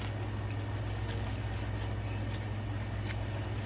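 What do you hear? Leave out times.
A steady low mechanical hum, with a few faint clicks and rustles.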